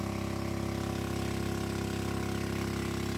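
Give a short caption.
Motorboat engine running steadily at an even speed while towing a raft.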